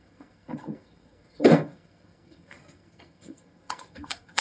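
A cordless impact driver and its battery pack being handled: a loud plastic knock a little under two seconds in, softer rustles, and a few sharp clicks near the end.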